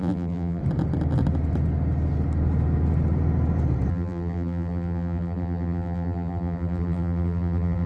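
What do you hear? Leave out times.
Detroit Diesel Series 60 engine of an MCI D4500 coach, heard from inside the bus, running under load with its engine speed easing and picking up in turn.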